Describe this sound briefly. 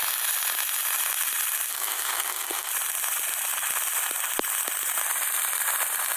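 Stick (SMAW) welding arc crackling and hissing steadily as a weld pass is run on a test plate.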